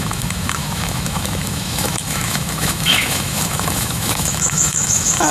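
Parakeets and their chicks shuffling in a straw nest: scattered small taps, one sharp click about two seconds in, and short high-pitched calls near the middle and the end.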